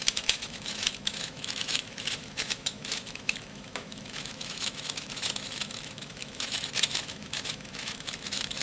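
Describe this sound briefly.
Plastic layers of a V-Cube 5 (5x5x5 puzzle cube) being turned by hand: a continuous stream of small clicks and scrapes with brief pauses between bursts of turns.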